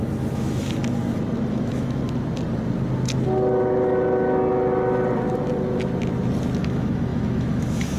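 A diesel locomotive's multi-chime air horn sounds one long blast about three seconds in, over the steady low rumble of the approaching train.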